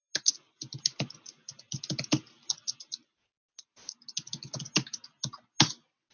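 Typing on a computer keyboard: quick runs of key clicks, with a short pause about two and a half seconds in before a second run of keystrokes.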